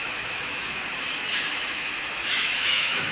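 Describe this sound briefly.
Steady hissing factory noise in an autoclaved aerated concrete block plant, with a few short sharp metallic clicks and a couple of brief louder squeals.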